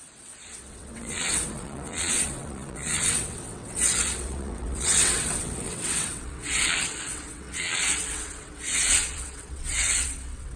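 Footsteps crunching through dry fallen leaves on a paved path, a steady walking pace of about one step a second, starting about half a second in.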